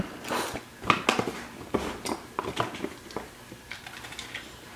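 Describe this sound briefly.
Paper gift bag and its tissue rustling and crinkling as hands dig through it, with light clicks and knocks of small plastic toy trains being lifted out.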